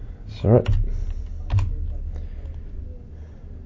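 A few scattered, separate keystrokes on a computer keyboard, as a date value is edited in a text field, over a low steady hum.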